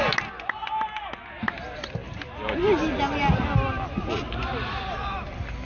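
Scattered shouts and calls of players across a football pitch, with a few sharp knocks in the first couple of seconds.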